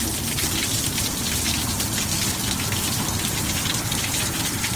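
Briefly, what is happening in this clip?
Heavy rain pouring onto a concrete path, a steady dense hiss with many sharp little ticks of drops striking.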